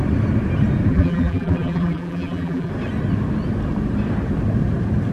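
Steady low rumble of wind on the microphone over the distant running of the Liebherr P996 backhoe dredger's machinery.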